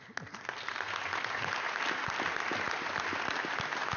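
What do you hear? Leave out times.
Audience applauding.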